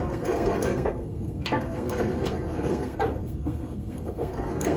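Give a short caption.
A few light clicks and fabric rustling as the stuffed piece is set under the needle.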